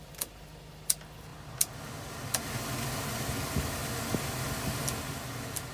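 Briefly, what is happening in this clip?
Cab heater blower fan stepped up through its speeds and back down.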